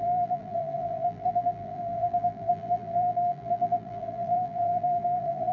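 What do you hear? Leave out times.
Morse code (CW) signal on the 160-metre amateur band received through a software-defined radio: a keyed mid-pitched beep tone, rapidly switching on and off, over faint band noise.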